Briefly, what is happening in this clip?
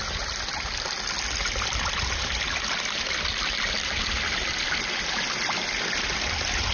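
Small rocky creek running over and between boulders.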